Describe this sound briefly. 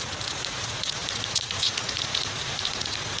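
Steady rain falling close by onto a puddle and wet ground: a dense patter of sharp drop splashes over a constant hiss.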